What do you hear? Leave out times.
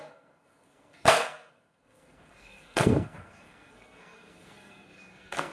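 Parotta dough being swung and slapped down onto an oiled countertop to stretch it thin.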